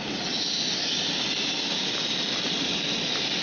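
Marinated pork chops sizzling on a hot propane camp-stove grill as they are laid on; the sizzle swells about half a second in and then holds steady, with a few light clicks of the tongs.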